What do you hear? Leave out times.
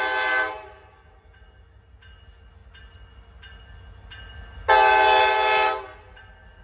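Diesel freight locomotive's air horn blowing the grade-crossing signal: long, long, short, long. Under the horn the locomotives' engines rumble low, growing louder as the train closes in.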